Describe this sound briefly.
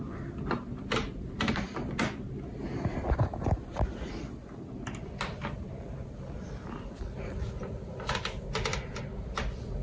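Beko washing machine control panel being set: sharp plastic clicks from its buttons and programme dial, coming in small clusters.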